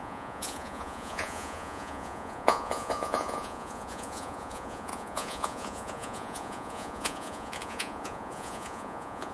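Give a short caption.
Handling noises as the plug is pushed back onto the air-con condenser's sensor: scattered small plastic clicks.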